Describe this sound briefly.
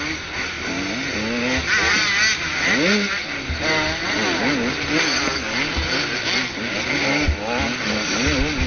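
Motocross bike engines running hard, several at once: their notes rise and fall with throttle and gear changes, over heavy wind rush on a helmet-mounted camera.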